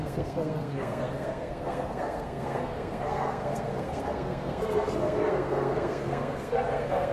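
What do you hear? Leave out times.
Dogs barking and yipping amid indistinct crowd chatter in a large hall, over a steady low hum.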